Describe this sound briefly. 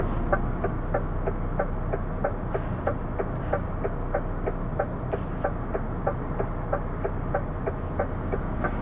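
DAF CF truck's diesel engine running at low revs, heard from inside the cab as the artic creeps through traffic, with a steady, even ticking over the hum.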